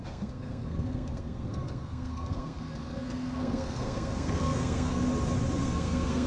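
Chairlift terminal machinery and haul rope running over the sheaves: a steady mechanical rumble with a constant whine. From about three and a half seconds in, a snowboard sliding on snow down the unloading ramp adds a louder hiss.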